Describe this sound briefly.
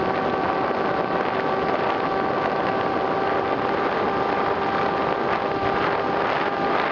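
RC model plane's motor and propeller running at a steady, even pitch, heard from a camera mounted on the plane in flight, with air rushing over the microphone.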